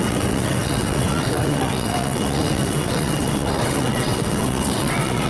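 Steady low hum of a giant honey bee colony clustered in a curtain over its open comb. A faint high chirp repeats about twice a second above it.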